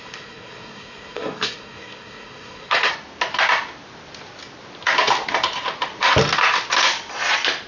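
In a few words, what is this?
airsoft rifle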